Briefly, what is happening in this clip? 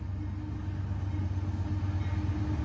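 Diesel freight locomotive horn sounding the grade-crossing signal as the train approaches: two long blasts, a short one.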